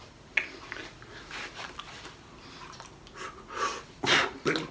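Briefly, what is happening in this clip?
Soft, scattered rustles, brushes and light slaps of hands against each other, the body and clothing while signing, mixed with breathing and mouth sounds.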